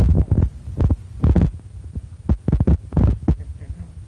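Footsteps walking on a hard floor: irregular low thumps, about two a second.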